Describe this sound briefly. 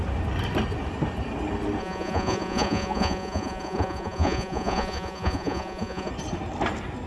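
Hiroden 650-class streetcar No. 653 rolling past on street track: a steady running rumble with irregular sharp clacks of its wheels over rail joints.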